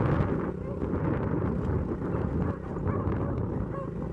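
Engine of a small ridden vehicle running steadily at speed, with wind rumble on the microphone. A few faint dog yips come in the second half as beagles chase alongside.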